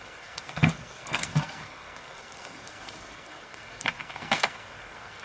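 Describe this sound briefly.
Several short splashes and knocks in water, in two clusters, over a steady sound of running water.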